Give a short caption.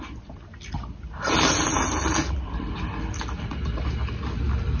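A person eating noodles.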